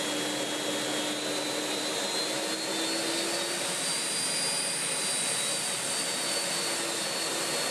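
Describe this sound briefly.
BAC Strikemaster's Viper turbojet running, heard from inside the cockpit.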